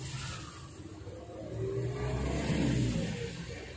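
A motor vehicle's engine going by, swelling and rising in pitch after about two seconds and then fading, over a low steady hum.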